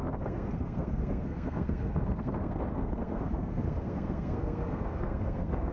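Wind buffeting the microphone: a loud, steady rumbling noise.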